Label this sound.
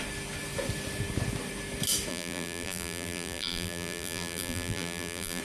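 cat paws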